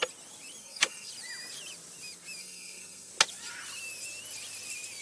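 Three sharp knocks or clicks, the first two close together and the loudest a couple of seconds later, with high squeaky chirps in between and a faint steady low hum.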